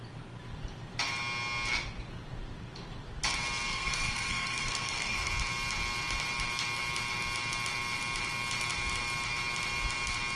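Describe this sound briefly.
Stick welding arc buzzing steadily as weld is built up on the worn contact surfaces of a tractor front-end-loader mount.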